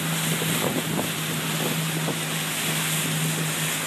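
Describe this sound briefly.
A boat's engine running with a steady hum under the rush of its wake and wind buffeting the microphone.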